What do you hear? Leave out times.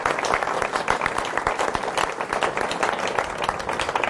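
A small group applauding.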